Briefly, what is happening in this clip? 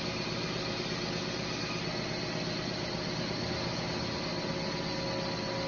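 Band knife cutting machine running steadily, its motor and moving blade giving an even whine with a few held tones.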